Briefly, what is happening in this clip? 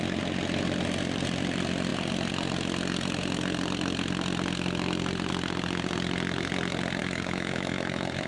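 Piston engines of vintage propeller fighters running at taxi power: a steady, loud engine drone with spinning propellers.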